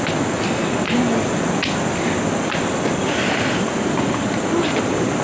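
Insects trilling steadily in a high, even band over a steady hiss, with half a dozen sharp clicks at uneven intervals, the loudest about one and a half seconds in.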